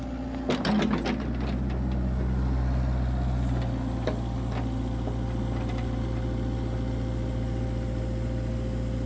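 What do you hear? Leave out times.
The four-cylinder diesel engine of a Kubota KX161-3 mini excavator runs as the arm and bucket are worked, its note shifting a couple of times.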